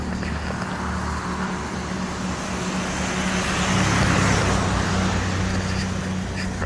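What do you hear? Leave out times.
Road traffic passing on a wet highway: tyre and engine noise swelling and fading several times over a steady low engine hum.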